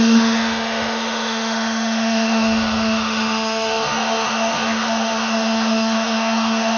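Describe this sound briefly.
Electric orbital detail sander running steadily with 60-grit paper, its pad pressed against the cut edge of a rubber pool table cushion to sand it back to the line.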